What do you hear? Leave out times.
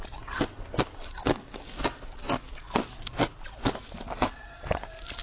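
A person biting and chewing clear ice.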